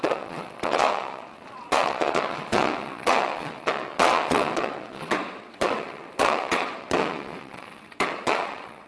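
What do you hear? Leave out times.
Chinese New Year firecrackers and fireworks, very loud.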